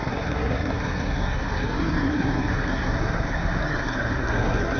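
Helicopter circling overhead, a steady engine and rotor drone with a rapid low pulsing.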